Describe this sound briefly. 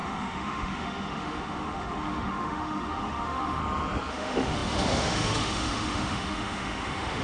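Wind buffeting the microphone of a mountain bike rolling along an asphalt path.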